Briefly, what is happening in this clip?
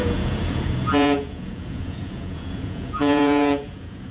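Ashok Leyland bus's horn sounding in short blasts over the diesel engine and road noise in the cab.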